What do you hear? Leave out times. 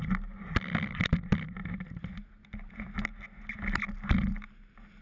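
Knocks and rubbing from a camera on a pole being moved around, with gusts of wind on its microphone.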